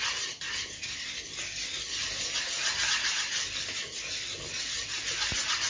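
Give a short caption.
Wire balloon whisk stirring matcha flour into wet chiffon cake batter in a bowl: fast, even scraping and swishing of the wires through the batter and against the bowl.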